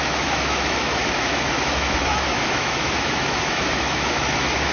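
Steady rushing of a shallow river pouring through the culverts under a small bridge and over rocks.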